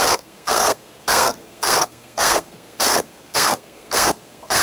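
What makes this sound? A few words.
marker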